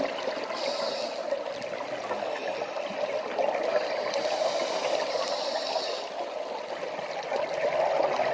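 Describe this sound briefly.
Underwater ambience picked up by a diver's camera.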